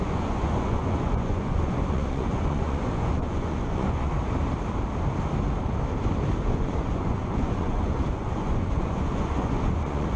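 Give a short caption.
Steady rushing noise of a vehicle driving along a paved road at speed, a mix of tyre roar and wind noise.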